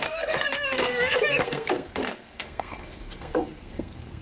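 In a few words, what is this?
child voice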